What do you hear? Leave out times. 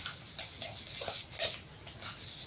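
Pen writing by hand: faint, light scratching strokes.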